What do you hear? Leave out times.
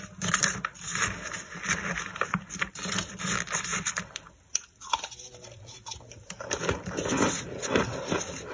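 A plastic spoon scraping through and crushing chunks of toasted starch in a plastic tub: a dense crunching and crackling.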